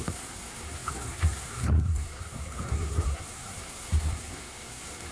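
Swell slapping against a fishing kayak's hull in rough open sea: a run of irregular low thuds over a steady wash of water, the loudest about one and a half seconds in.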